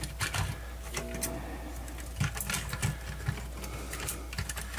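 Irregular light clicks and taps of a plastic personal cassette player's casing and circuit board being handled, over a steady low hum.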